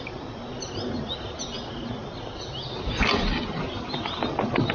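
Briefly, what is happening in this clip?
Small birds chirping over quiet outdoor ambience.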